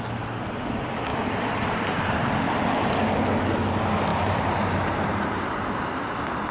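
A motor vehicle passing by: engine and tyre noise swell to a peak about three to four seconds in, then fade, over a steady low hum and some wind on the microphone.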